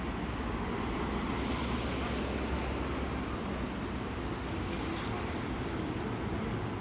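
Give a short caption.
Street traffic with a New Flyer XD40 Xcelsior diesel city bus approaching and pulling in to the curb.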